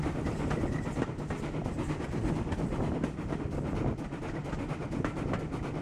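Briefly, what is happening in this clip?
Ex-GWR steam tank locomotive hauling a passenger train, heard from the carriage behind it: a steady run of rapid exhaust beats over the rumble and clatter of the coaches on the track. The engine is working hard.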